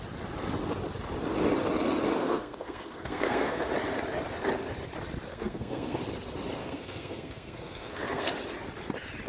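Snowboard sliding and scraping over packed snow: a rough, continuous hiss that swells and fades as the board turns and skids.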